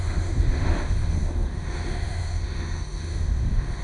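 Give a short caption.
Electric 450-size RC helicopter (HK450GT with a brushless motor) flying aerobatics: the motor whines and the rotor blades whoosh, the pitch of the whine gliding up and down, with the noise swelling and fading several times. A steady low rumble runs underneath.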